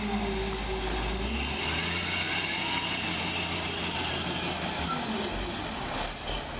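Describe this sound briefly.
Lonking CDM833N wheel loader's diesel engine working under load as the boom lifts a full bucket of sand. Its pitch rises and falls as the operator works the throttle.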